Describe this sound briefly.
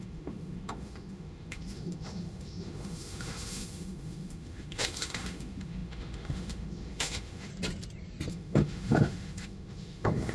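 A chunk of stone being handled and put down: scattered knocks.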